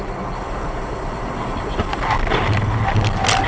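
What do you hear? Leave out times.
Loud, steady vehicle driving noise.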